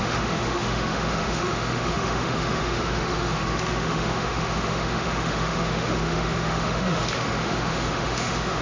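A steady low machine hum with a faint even hiss, like a small motor running, with a brief squeak and a tick about seven seconds in.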